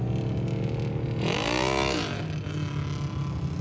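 Side-by-side UTV engine running steadily, with an engine revving up and back down briefly about one and a half seconds in.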